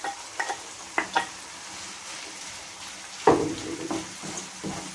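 A wooden spoon taps and scrapes against a bowl several times in quick succession, knocking chopped green onion into a frying pan. About three and a half seconds in there is a loud knock, then the spoon stirs the chopped onions in the pan over a faint, steady sizzle.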